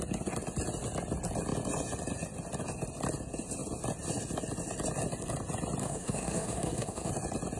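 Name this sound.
fireworks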